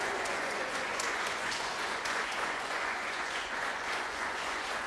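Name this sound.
applause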